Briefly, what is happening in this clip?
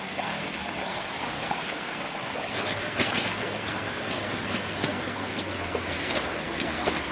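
A stream running steadily.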